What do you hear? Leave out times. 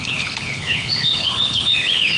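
Small songbirds chirping and twittering in the background throughout.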